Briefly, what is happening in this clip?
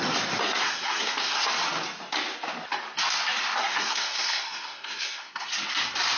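A metal folding chair clattering and clanking as someone struggles to open it and sit on it, a dense run of rattling knocks and scrapes throughout.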